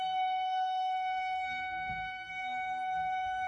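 Electric locomotive's horn sounding one long, steady blast at a single unchanging pitch, starting abruptly, as the train approaches, over a faint low rumble of the train.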